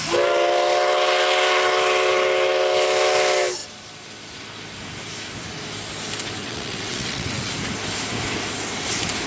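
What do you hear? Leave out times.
Steam locomotive ETR #9's chime whistle sounding the grade-crossing signal: long, long, short, long, each blast a chord of several notes. Between blasts the passing train's running noise and wheels on the rails grow louder.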